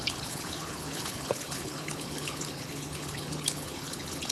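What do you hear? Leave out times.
Water trickling out of the top of a vertical PVC pipe and splashing into a plastic tub, pushed up by a small Eheim Compact On 600 submersible aquarium pump at its full flow setting; at this pipe height it only manages a weak trickle.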